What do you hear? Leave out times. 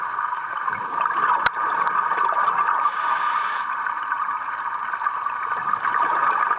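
Scuba regulator breathing heard underwater.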